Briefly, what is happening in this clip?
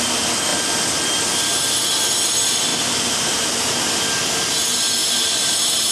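Steady, loud whirring of a motor-driven machine with a high whine.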